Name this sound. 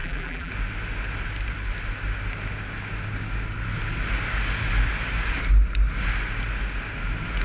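motorcycle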